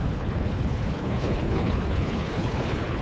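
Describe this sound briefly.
Storm surf breaking and washing over the shore in a steady, loud rush, with wind buffeting the microphone.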